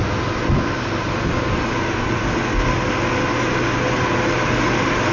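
Steady mechanical droning rush with a faint low hum, typical of a cruise ship's machinery and ventilation heard on deck. It briefly drops out near the end, then resumes.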